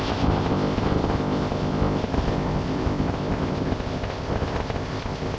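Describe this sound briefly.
Police motorcycle siren wailing fast.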